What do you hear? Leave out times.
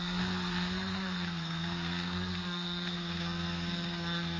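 X550AIOP quadcopter's motors and propellers whining, heard from the camera on the craft itself. The pitch dips and climbs back several times as the throttle changes.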